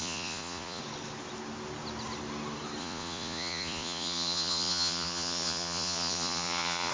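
Distant Traxxas Stampede 4x4 RC truck with a 3400kv brushless motor, whining faintly as it drives across grass. The whine rises in pitch about halfway through as the truck speeds up.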